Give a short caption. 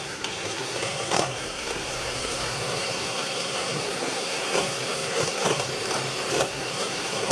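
Jaipan electric hand mixer running steadily, its twin beaters whipping egg whites to a foam in a glass bowl.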